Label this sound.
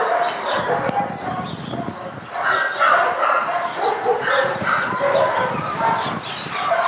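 dog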